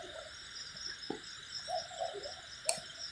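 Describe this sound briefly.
Steady night chorus of insects, an even high buzz, with a few faint clicks and knocks.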